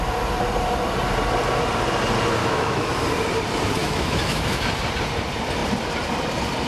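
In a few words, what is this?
freight train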